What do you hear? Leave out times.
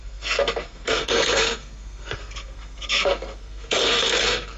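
A cat's paw knocking and scraping a stainless steel bowl on a wooden floor, in a dozen or so short, irregular rattles.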